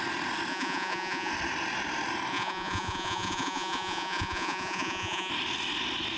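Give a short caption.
Radio-controlled model turbine helicopter hovering: the steady whine of its small jet turbine over the rotor noise, the high whine wavering up and down in pitch.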